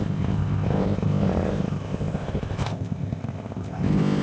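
Dirt bike engines on a motocross track, their revs rising and falling as a bike rides past, with a sharp click about two and a half seconds in. About four seconds in, the sound jumps louder to a steadier engine note.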